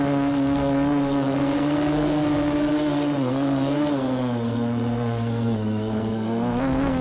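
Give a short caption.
The Walkera 250 racing quadcopter's brushless motors and propellers whine loudly, heard from the drone's own camera, their pitch rising and falling with the throttle. A thin steady high tone sits over the whine.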